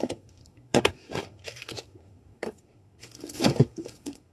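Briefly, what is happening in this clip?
Craft supplies being handled: brief paper rustles, crinkles and small clinks coming in irregular bursts.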